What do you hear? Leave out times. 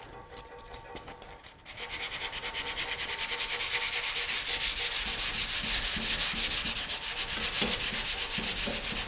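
Sandpaper rubbed by hand over a primed metal car dash in quick, even back-and-forth strokes.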